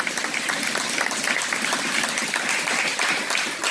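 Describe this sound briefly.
Crowd of spectators applauding.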